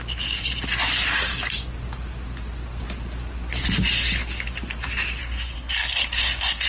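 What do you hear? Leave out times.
Small scissors snipping off sticker edges that overhang a paper planner page, in short scattered snips with paper rustling between them.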